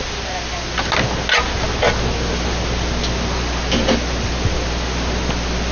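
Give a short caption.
Scattered light clicks of tweezers handling fine copper coil wire.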